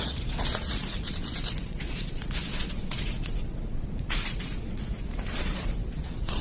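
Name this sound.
plastic bag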